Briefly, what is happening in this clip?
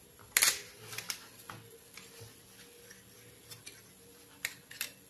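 Sharp clicks and knocks of metal parts being handled: a condenser microphone in its metal spider shock mount and an XLR cable plug fitted to its base. About a dozen scattered clicks.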